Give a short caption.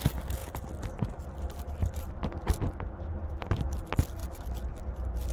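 Irregular rustling, scraping and crackling with many sharp clicks over a steady low hum.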